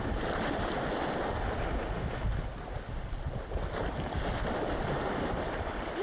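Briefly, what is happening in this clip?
Wind buffeting the microphone over small waves washing against an icy shore, with water sloshing as a person wades out of the freezing sea.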